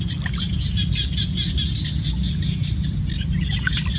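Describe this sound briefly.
Hands sloshing and splashing in shallow muddy paddy water, with scattered small splashes. Behind it runs a steady low rumble and a continuous high-pitched chirping.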